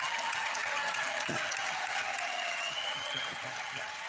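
Theatre audience applauding, with the claps dense at first and thinning out as the applause dies down.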